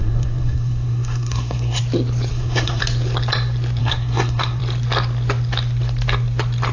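Chewing a mouthful of loaded fries topped with chicken, cheese and green onion: a steady run of small, irregular mouth clicks, over a steady low hum.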